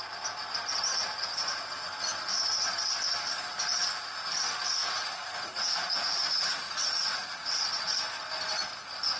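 The 90 W electric motor and roughly 1800:1 reduction gear train of a student-built winch, running under load as it drives a 160 kg weight down. It makes a steady high whine with an uneven, pulsing gear rattle, and stops at the very end as the weight lands.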